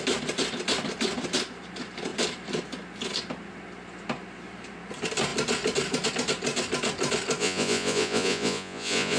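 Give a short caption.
Celery stalks slid rapidly back and forth across a mandoline slicer, giving a fast, rhythmic clatter of slices being cut.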